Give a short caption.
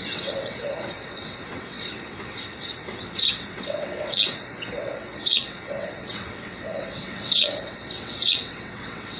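Small garden songbirds chirping.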